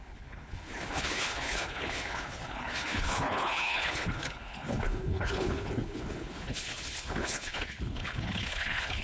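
Handling noise from a handheld camera: rustling and scraping with scattered light knocks and clicks, swelling about three seconds in.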